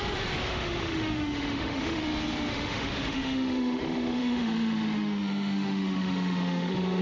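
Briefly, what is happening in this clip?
BMW S1000RR inline-four superbike engine at race pace under heavy wind rush.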